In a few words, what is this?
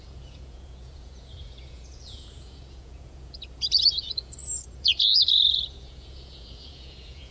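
bird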